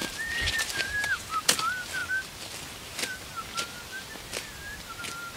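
A faint, thin whistled call, wavering up and down around one pitch in short broken phrases, with scattered light clicks through it.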